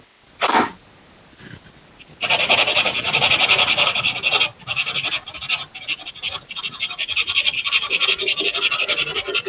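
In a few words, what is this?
pencil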